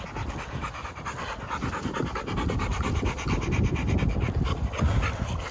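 A Rottweiler panting hard close to the microphone in a quick, steady rhythm of breaths, with wind rumbling on the microphone.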